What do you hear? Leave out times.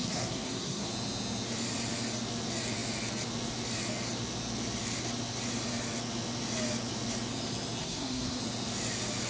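Electric nail drill running steadily, its fine bit grinding gel and glued-on decorations off a fingernail: a constant motor hum under a grinding hiss.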